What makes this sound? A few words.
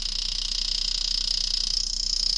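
engraving handpiece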